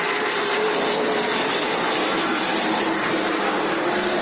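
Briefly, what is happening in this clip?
A field of late model stock cars racing on a paved oval, their V8 engines running hard in a loud, continuous drone whose pitch wavers up and down as the cars go down the straights and through the turns.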